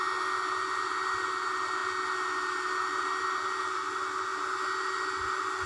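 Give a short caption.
Mini USB vacuum cleaner running as it vacuums a laptop keyboard: a steady whine over a rush of air.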